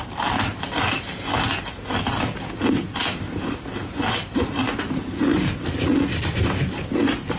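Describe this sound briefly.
Close-up crunching and chewing of a slab of compressed shaved ice, the ice crystals crackling and breaking between the teeth in dense, irregular bites.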